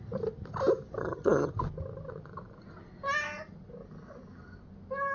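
Domestic cat purring close to the microphone, with a few short sounds about half a second in, then two short meows: one about three seconds in, and a steadier one starting near the end.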